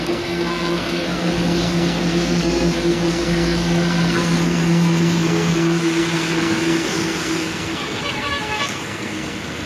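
Heavy rain pouring down in a steady hiss. Through most of it runs a steady low mechanical hum that fades out about seven and a half seconds in, and a few short high beeps sound near the end.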